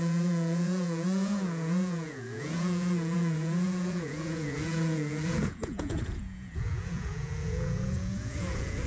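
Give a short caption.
The motors and propellers of a five-inch iFlight Nazgul Evoque F5 FPV quadcopter, whining and rising and falling in pitch as the throttle is worked in freestyle flying.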